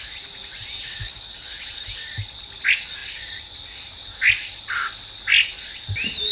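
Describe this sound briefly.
Chinese hwamei (Garrulax canorus) singing: rapid, varied phrases of whistled notes sliding up and down, coming in loud bursts with shorter notes between them, over a steady high insect drone.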